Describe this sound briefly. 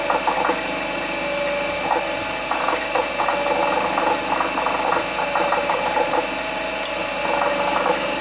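Drill press running with a small twist drill cutting into the steel top of a box: a steady motor whine under irregular scratchy cutting noise from the bit.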